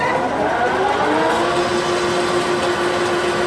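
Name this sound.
lathe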